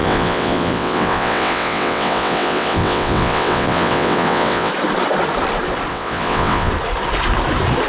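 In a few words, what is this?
waves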